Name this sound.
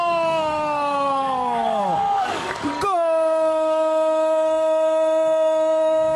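commentator shout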